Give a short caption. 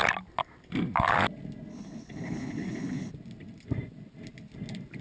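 Water splashing and gurgling around a mask-mounted camera in an underwater housing as a spearfisher enters the sea from an inflatable boat and swims underwater. The sound comes as irregular loud bursts of splashing and bubbling.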